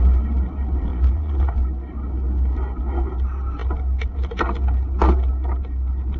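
Steady low rumble of wind and riding vibration on the microphone of a camera carried on a mountain bike riding in a pack, with scattered clicks and rattles from the bikes, the sharpest about four and a half seconds in.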